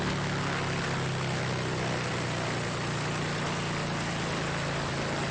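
Light aircraft's piston engine and propeller running at a steady speed with no change in pitch, during a dynamic propeller-balancing measurement run with a 30.9 g trial weight on the spinner.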